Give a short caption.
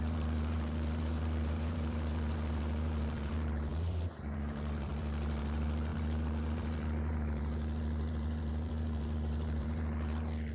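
Zetor tractor's diesel engine running steadily under load while pulling a plough, heard from the cab.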